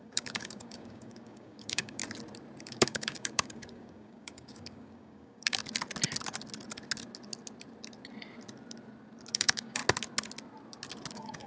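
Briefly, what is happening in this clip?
Typing on a computer keyboard: irregular runs of key clicks broken by short pauses.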